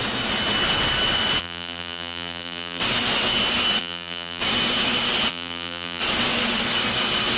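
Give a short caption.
Bandsaw blade cutting through a wooden box frame.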